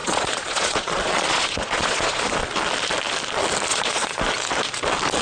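Irregular crackling and crunching, with scattered sharp clicks throughout.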